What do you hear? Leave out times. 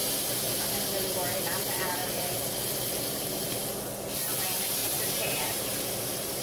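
Chuck roast sizzling loudly in hot lard in a cast-iron skillet as it is turned onto a fresh side to sear.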